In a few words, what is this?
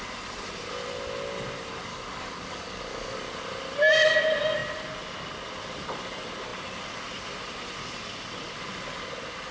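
train whistle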